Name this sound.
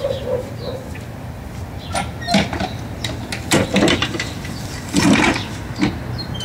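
lawn mower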